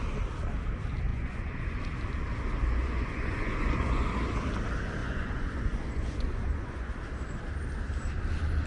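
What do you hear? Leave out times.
Road traffic on a busy multi-lane street.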